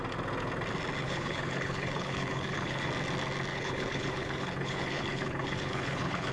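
2005 New Holland TC30 compact tractor's diesel engine running steadily under way in third gear of mid range, its sound building over the first second and then holding even.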